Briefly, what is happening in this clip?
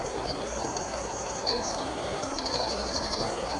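A small songbird singing: a run of varied high chirps and whistled slides.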